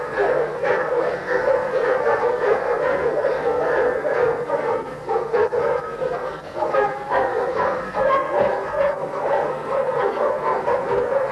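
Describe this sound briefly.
A dog barking rapidly and without let-up: a protection dog held back by its handler, barking at an approaching decoy in bite-work training.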